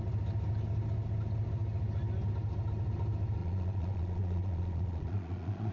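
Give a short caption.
Loud engine of a hot-rod car, apparently a high-compression 355 small-block V8, heard from inside its cabin while driving: a steady drone.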